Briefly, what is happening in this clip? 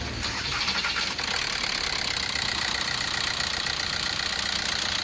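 SEAT Leon's 1.9 turbo-diesel four-cylinder engine idling steadily, with a steady high whine over the diesel running sound.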